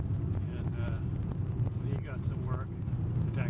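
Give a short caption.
Steady engine and road rumble heard from inside a moving car's cabin, with voices talking now and then over it.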